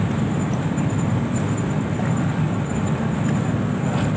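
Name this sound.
ship engine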